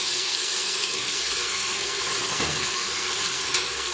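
Ground onion, chilli and coriander masala paste sizzling steadily in hot oil in an aluminium pressure cooker, freshly added and starting to fry.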